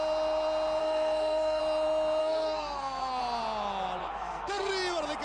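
Football commentator's long goal cry, a drawn-out "gol" held on one high note for about three seconds, then sliding down in pitch and dying away. Fast, excited commentary starts again near the end.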